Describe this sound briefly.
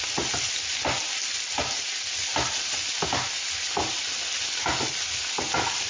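Onions and green peppers sizzling in oil in a frying pan, a steady hiss.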